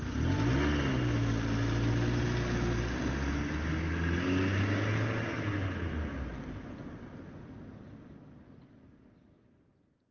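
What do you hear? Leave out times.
A few sharp clicks.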